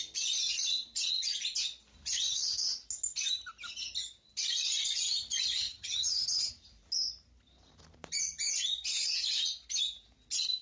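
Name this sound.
lovebird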